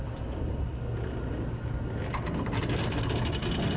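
A fishing head boat's engine running with a steady low rumble. A loud rushing hiss comes in over it about two and a half seconds in.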